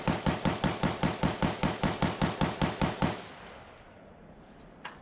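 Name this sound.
rifle gunfire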